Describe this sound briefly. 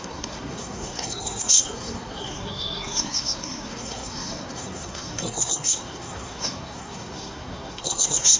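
Several small songbirds chirping and singing over a steady hiss of background noise.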